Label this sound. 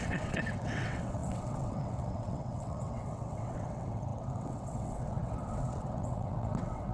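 ambience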